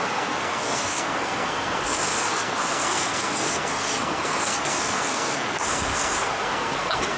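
Aerosol can of insect repellent sprayed in several short hissing bursts over the steady rush of a river. A few small ticks come near the end.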